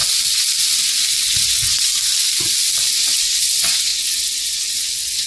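Finely chopped cabbage, carrots and beans sizzling in hot oil in a nonstick frying pan as they are sautéed, with scattered light scrapes and taps of the spatula stirring them against the pan.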